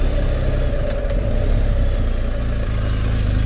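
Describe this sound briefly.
BMW R 1250 GS Adventure's boxer-twin engine running steadily, with wind noise on the microphone.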